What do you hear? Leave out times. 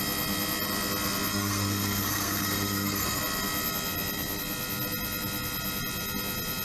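Ultrasonic tank in a plastic water container running.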